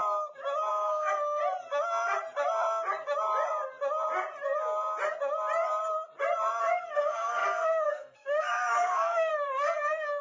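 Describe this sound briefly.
Siberian husky howling loudly in long, wavering, up-and-down howls, broken by short pauses for breath. This is her answer to howling played back to her.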